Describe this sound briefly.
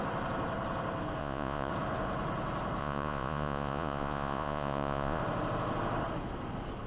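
Semi-truck's diesel engine running, heard from inside the cab as the rig drives slowly over snow, a steady drone whose pitch rises a little at times.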